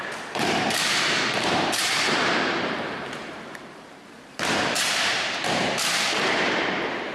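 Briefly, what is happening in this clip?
Spanish Legion honour guard's drill.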